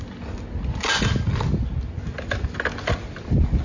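Hard plastic gadgets handled and set down on a tiled floor: a scatter of sharp clicks and knocks, the loudest about a second in and a few more near the end.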